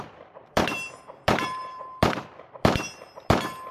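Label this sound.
gunshot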